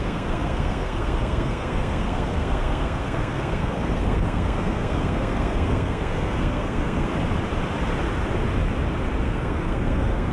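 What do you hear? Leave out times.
Ocean surf breaking on a beach, heard as a steady, even wash of noise with no single wave standing out.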